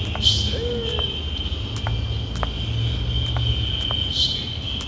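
Crickets trilling steadily in a high, even tone over a low background rumble, swelling briefly twice.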